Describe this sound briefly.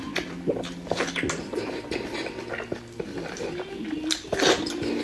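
Close-up wet eating sounds: a man biting, chewing and sucking soft, sauce-coated braised meat held to his mouth, with many quick lip smacks and slurps.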